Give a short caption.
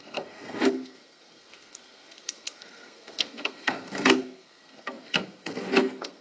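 Lengths of pine board being handled and fitted by hand: irregular knocks, taps and wood rubbing on wood, with a few louder clacks.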